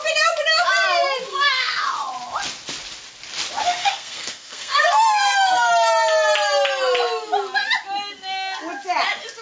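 Plastic gift wrapping rustling and crackling as a large present is pulled open, amid excited voices. About four and a half seconds in, a voice gives a long, drawn-out 'ooh' that falls in pitch.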